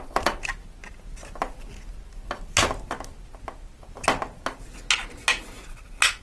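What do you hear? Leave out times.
Hard plastic clicking and scraping as the snap latches on a Makita DX01 dust-extraction tube are pried apart with a flat screwdriver.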